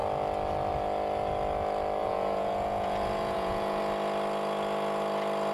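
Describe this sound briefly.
A motor or small engine running steadily at constant speed throughout.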